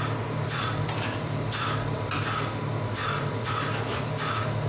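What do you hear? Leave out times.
Two metal spatulas chopping ice cream base on a frosted metal cold plate.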